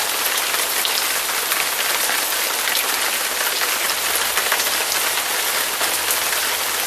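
Steady rain, a dense hiss with scattered small drop ticks, fading out near the end.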